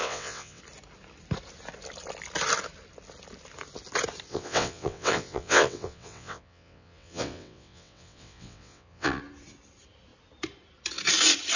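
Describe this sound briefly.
A steel trowel scraping and stirring wet heat-resistant mortar in a rubber bucket, in irregular gritty, sloshing strokes with short pauses.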